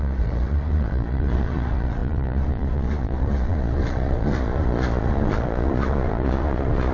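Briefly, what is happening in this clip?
Freight train cars (tank cars and covered hoppers) rolling past close by: a steady, heavy rumble of steel wheels on rail, with a run of sharp clacks as the wheels cross rail joints.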